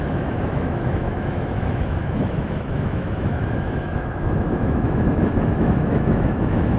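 A motorcycle cruising steadily at highway speed: wind rushing over the microphone over a low, even drone of engine and road noise.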